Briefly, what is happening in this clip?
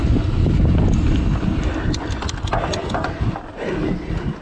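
Mountain bike rolling fast down a dirt singletrack: a steady rumble of knobby tyres on dirt and wind on the microphone, broken by bursts of rattling clicks from the bike over bumps.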